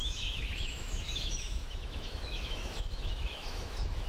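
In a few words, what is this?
birds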